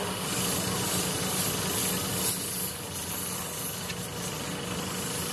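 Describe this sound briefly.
Steady hissing, with a faint hum underneath.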